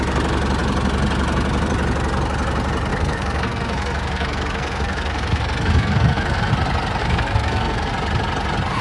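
An engine idling steadily with a fast, even knocking clatter, like a small diesel. It cuts off abruptly near the end.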